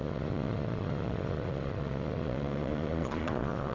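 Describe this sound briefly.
Single-engine light plane's propeller engine droning steadily inside the cabin.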